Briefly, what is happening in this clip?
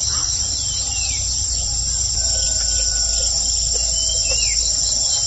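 Steady high-pitched insect chorus in forest.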